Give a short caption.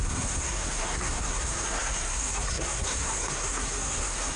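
Kayak paddle strokes on calm water.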